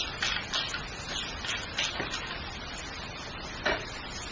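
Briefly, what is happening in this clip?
Metal clamps, bolts and hand tools clinking against a milling machine's steel table as a machined gearbox adapter plate is unclamped: a run of light clicks.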